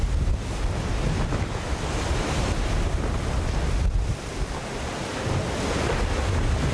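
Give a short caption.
Wind buffeting the microphone over the rush of water and spray past the hulls of the maxi trimaran Banque Populaire V sailing fast through rough sea.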